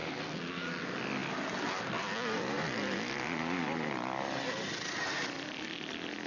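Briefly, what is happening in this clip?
Motocross dirt bike engines revving and racing, several bikes at once, with pitch rising and falling as the riders work the throttle.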